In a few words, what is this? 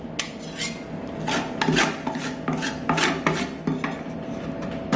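spatula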